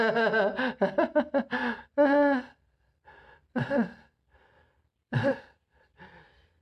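A man laughing: quick voiced laughs in the first two seconds or so, then a few separate breathy, gasping bursts of laughter with pauses between.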